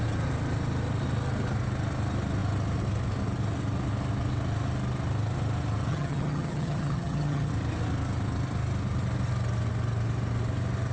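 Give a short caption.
ATV engine running at a steady pace while riding along a trail, a constant low drone with no marked revving.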